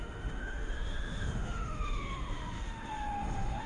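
Police car siren wailing, one slow rise and fall in pitch that starts rising again near the end, heard from inside the pursuing police car over the low rumble of its engine and tyres at speed.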